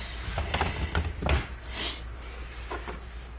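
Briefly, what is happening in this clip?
Hammer knocks on the piston of a Briggs & Stratton single-cylinder engine, trying to drive it out of its bore: scattered single knocks.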